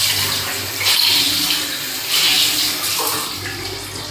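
Water running from a bathroom sink tap and splashing as a cloth is rinsed under it by hand, with uneven louder spurts; the splashing dies down after about three seconds.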